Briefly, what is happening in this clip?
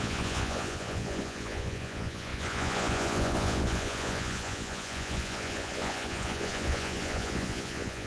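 Sea waves washing over rocks, with wind buffeting the microphone.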